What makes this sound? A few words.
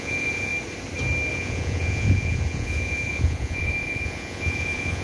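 reversing alarm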